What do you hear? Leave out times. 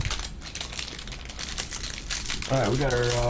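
Foil trading-card pack wrappers crinkling as they are handled and torn open by hand.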